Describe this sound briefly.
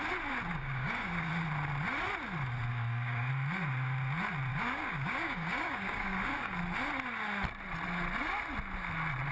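Two-stroke engine of a large-scale RC off-road buggy, heard from the car itself, revving up and dropping back over and over as it is driven hard on dirt, with a steady rush of tyre, gravel and wind noise underneath.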